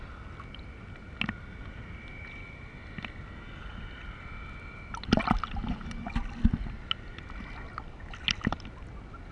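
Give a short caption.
Seawater sloshing and slapping against a camera held at the water's surface.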